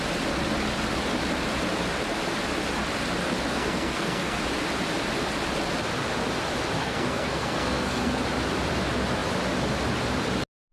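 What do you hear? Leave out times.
Water pouring and churning in a wooden tub in a steady, loud rush.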